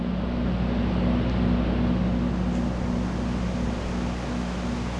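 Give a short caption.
Steady whir and rushing air of electric fans running, over a constant low hum.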